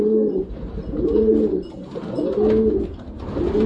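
A racing pigeon cock cooing to a hen in a courtship coo, four rolling coos about a second apart, each rising and falling in pitch.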